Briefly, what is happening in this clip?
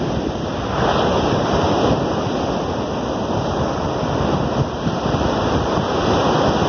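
Lake Michigan surf breaking on a sandy beach: a steady wash that swells and eases as each wave comes in.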